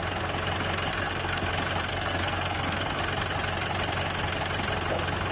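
Mahindra tractor diesel engines idling steadily.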